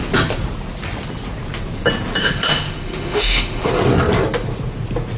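Light clinks and knocks of china cups, saucers and silverware being handled, the loudest a single sharp ringing clink about two and a half seconds in.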